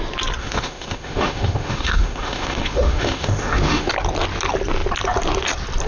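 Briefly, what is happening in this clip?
A man eating a meal of rice, pork and greens by hand: chewing and crunching with many small wet clicks and smacks throughout.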